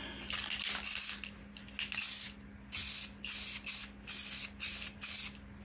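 Aerosol can of black spray paint hissing in a run of about eight short bursts, starting about two seconds in, as another coat goes onto the wheel center caps.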